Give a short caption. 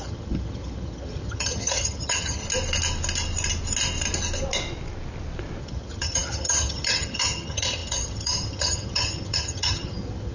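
Light metallic clinking in quick runs of clicks, three spells in all: a thin stainless steel wire holder rattling against a steel saucepan as an anodized aluminium part is jiggled in the blue dye bath during the colouring stage.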